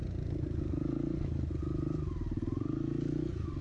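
Kawasaki KLX pit bike's small single-cylinder four-stroke engine running under throttle, its revs rising and falling as it is ridden, heard from on the bike.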